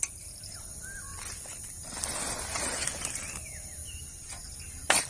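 Soil mix being tipped into a woven plastic sack, with a rustling pour about one and a half seconds in and a sharp knock about four and a half seconds in. Birds chirp in the background.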